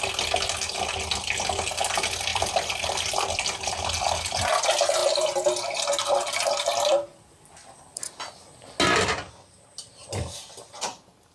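Water running, with a rising tone in its last couple of seconds, stopping sharply about six and a half seconds in. Then a few short knocks, the loudest about eight and a half seconds in.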